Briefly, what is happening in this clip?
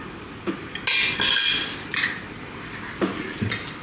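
Cutlery clinking and scraping on a plate while taking a first taste of baked cannelloni.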